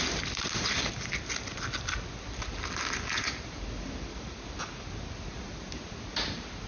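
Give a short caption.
Hands handling slime and small plastic pieces over a glass bowl.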